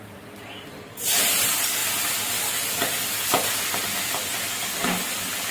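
Small turmeric-marinated pabda fish hitting hot oil in a cast-iron kadai: a loud, steady sizzle starts suddenly about half a second in and keeps going, with a few sharp spits and crackles of oil.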